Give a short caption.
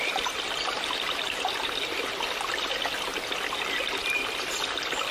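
Steady sound of running water, like a trickling stream.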